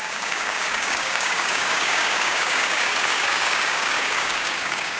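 Audience applauding in a large hall, building over the first second or so and easing off near the end.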